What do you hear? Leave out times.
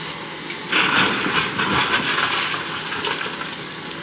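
Doosan crawler excavator's diesel engine running steadily under load while its bucket scrapes and crunches through sand and gravel in three loud stretches.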